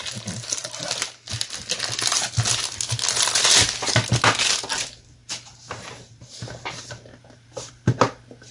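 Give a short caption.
Plastic shrink wrap crinkling and tearing as it is pulled off a Pokémon trading card box, in irregular bursts.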